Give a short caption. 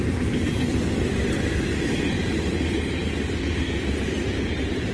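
A diesel-hauled freight train passing close by.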